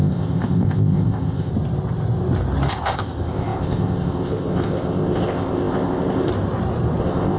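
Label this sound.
car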